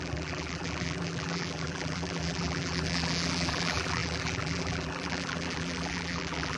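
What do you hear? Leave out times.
Cars driving slowly through a flooded street.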